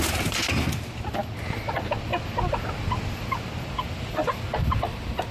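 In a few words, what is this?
chicken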